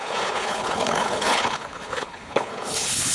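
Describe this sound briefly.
Skateboard wheels rolling on a hard surface.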